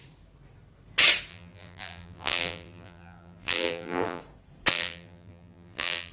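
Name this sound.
clapper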